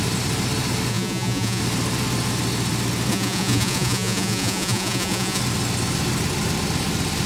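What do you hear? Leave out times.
Turbocharged Diamond T rat-rod truck's engine idling steadily, one deep even note with no revving.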